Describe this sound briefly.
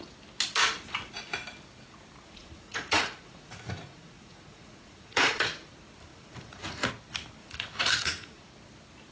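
Cooked seafood shells being cracked and peeled apart by hand: a scattering of sharp crackles and clicks, some in quick clusters.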